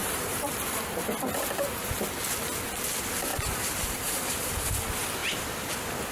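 Chickens clucking faintly and sparsely, with a quiet high hiss behind them; the clucking grows louder near the end.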